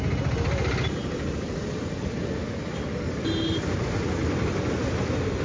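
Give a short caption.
Muddy floodwater of a swollen river rushing past and churning against a concrete bridge, a loud steady rush.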